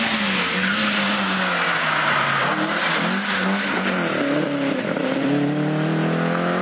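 Opel Ascona hillclimb race car driven hard past at close range, its engine at high revs. The pitch dips and recovers several times as it shifts and drives through the bends, then climbs steadily over the last couple of seconds as it pulls away uphill.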